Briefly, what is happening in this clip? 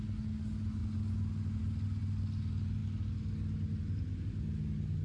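Classic cars' engines running low and steady as the cars drive slowly past in a cruise.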